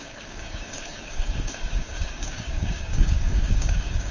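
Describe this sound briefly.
Handheld electric heat gun blowing steadily into a metal bowl while a spoon stirs coffee beans mid-roast, still before first crack; the beans rattle and scrape against the bowl with many small sharp clicks.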